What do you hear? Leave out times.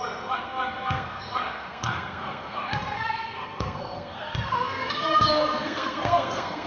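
A basketball bouncing on a hardwood gym floor during play, amid players' and spectators' voices in a reverberant gymnasium.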